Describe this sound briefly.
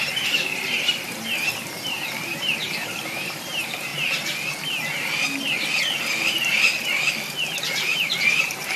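Dawn chorus of many small birds, a dense, unbroken mass of short high chirps overlapping one another.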